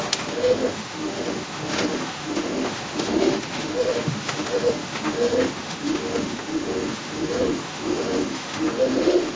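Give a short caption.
Fantail pigeons cooing over and over in low repeated phrases.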